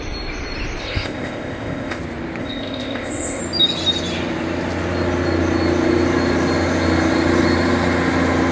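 Diesel passenger train crossing a high stone railway viaduct, its drone swelling towards the middle and dying away near the end. A bird chirps briefly about three and a half seconds in.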